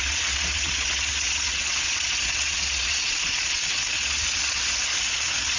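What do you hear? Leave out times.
Bacon-wrapped sausages sizzling steadily in a frying pan, the bacon rendering its fat and browning.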